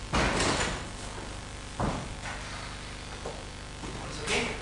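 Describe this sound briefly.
A string of irregular knocks and thumps on a theatre stage, about a dozen, from an actor crossing the stage and handling a prop, with short vocal sounds among them.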